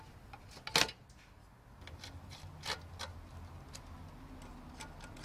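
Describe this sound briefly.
Clicks, taps and knocks of sheet-metal chassis parts and screws being handled and fitted together during reassembly of a Macintosh 128k.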